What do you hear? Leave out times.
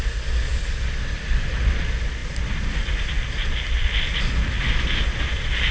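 Wind buffeting an action camera's microphone, a steady low rumble. Over it runs the hiss and scrape of edges sliding over groomed, packed snow, swelling in several turns.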